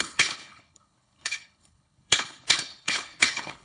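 Sharp metal knocks of a short metal pipe used as a hammer, beating a thin metal rod laid across a wooden plank: three quick strikes at the start, a lighter one about one and a half seconds in, then four more in a steady run in the second half.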